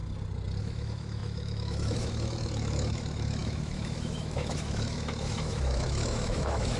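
Sherp all-terrain vehicle's diesel engine working under load as it climbs onto a trailer, with a high whine rising from about one and a half seconds in and the engine pulling harder from about five and a half seconds in. A few knocks near the end.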